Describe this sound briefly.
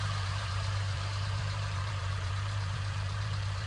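Tractor engine running steadily with a Panter Leo 1000-litre tractor sprayer, a steady hiss over the engine drone. It slowly grows fainter, as if moving away.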